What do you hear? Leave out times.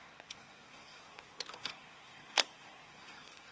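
Thin split-bamboo strips clicking and clattering against each other and the concrete as they are woven into a lattice panel.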